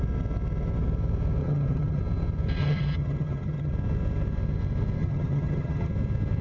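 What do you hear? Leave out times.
Aérospatiale Gazelle helicopter running steadily, heard from inside the cabin.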